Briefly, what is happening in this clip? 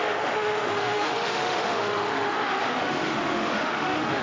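A pack of dirt-track sportsman race cars running around the oval together, their engines revving hard, with pitches rising and falling as the cars accelerate and lift through the turns.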